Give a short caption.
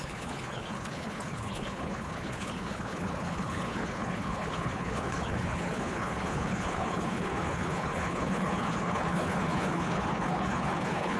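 Passenger railcars rolling past on the rails: a steady wheel-on-rail rumble that grows gradually louder.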